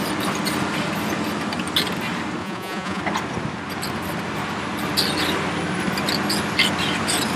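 Hitachi ZX870 excavator's diesel engine and hydraulics running steadily as it swings back and digs, alongside an idling Cat articulated dump truck, with scattered short high-pitched squeaks and clicks.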